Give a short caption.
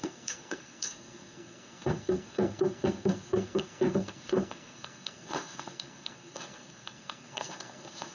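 Handling noises from a person moving close to the microphone.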